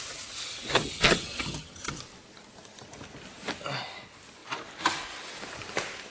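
Car door opening: two sharp clunks about half a second in as the door is unlatched and swung open, then scattered light knocks and rustling as someone climbs out.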